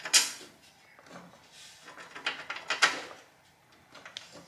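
Hands handling wiring and plastic parts at the front of the car: a short clatter just after the start, another about three seconds in, and lighter rustling and clicking in between.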